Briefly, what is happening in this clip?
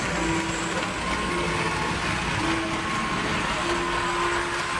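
Electric model train running on the layout: a steady motor whirr that holds at an even level.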